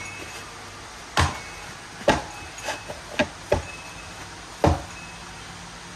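Soft bread dough being kneaded by hand, with about half a dozen short thumps at uneven intervals as it is pressed and knocked down.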